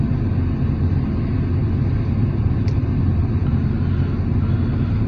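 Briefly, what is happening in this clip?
Steady low rumble of an idling vehicle heard inside its closed cabin.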